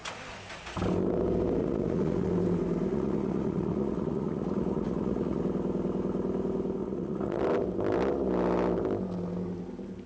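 Subaru WRX's turbocharged flat-four engine starting with a sudden burst, then idling steadily. About seven seconds in it revs as the car pulls away, and the sound fades near the end.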